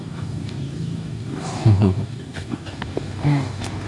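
A short, low, grunted "yeah" about two seconds in, falling in pitch, with a smaller low sound near the end, over a faint steady hum.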